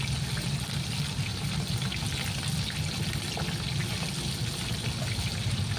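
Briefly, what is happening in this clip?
Whole fish frying in hot oil in a wok over a wood fire: a steady sizzle with many small scattered pops and crackles.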